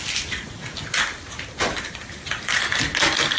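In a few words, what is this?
plastic capsule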